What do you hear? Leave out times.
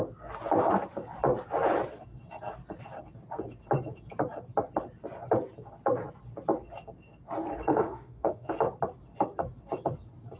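Pestle scraping around a mortar in rapid, uneven strokes with a faint ringing, mixing gum acacia into oil, the first step of making an emulsion by the dry gum method.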